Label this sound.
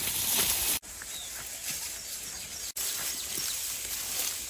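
ambience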